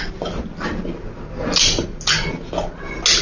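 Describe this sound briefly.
Wet, irregular smacking and squelching clicks of a person chewing a mouthful of oily curry and rice with open lips, along with fingers squishing the gravy-soaked food.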